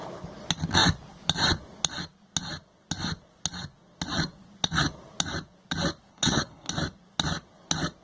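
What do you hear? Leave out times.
A hand file rasping across the edge of a cast silicon bronze belt buckle, deburring the rough casting. It starts with fast back-and-forth strokes that give a screechy metal-on-metal rasp.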